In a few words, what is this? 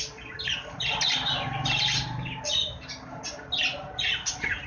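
budgerigar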